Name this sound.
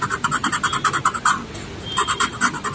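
blending tool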